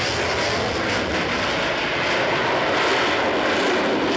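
MiG-29 fighter's twin jet engines running at high power as it climbs steeply, a loud, steady rushing noise.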